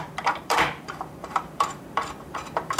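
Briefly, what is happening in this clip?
Rapid, irregular clicking and ticking of a screwdriver tightening the CPU heatsink screws in a desktop PC case, over a faint steady low hum.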